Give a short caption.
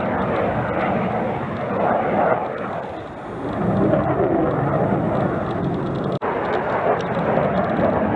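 Jet noise of a single Lockheed Martin F-35 and its F135 turbofan engine flying past.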